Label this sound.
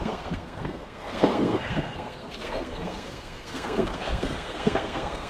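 kayak paddle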